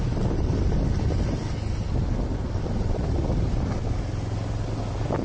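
Wind buffeting the microphone over the steady running of a motorcycle engine, recorded from a moving motorbike.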